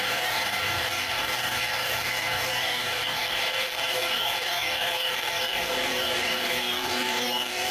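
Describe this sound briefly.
Ultimate Speed electric oil extractor pump, run off the car battery, whining steadily with several fixed pitches as it sucks engine oil up through the dipstick tube. Its steady note shows it is picking up oil well.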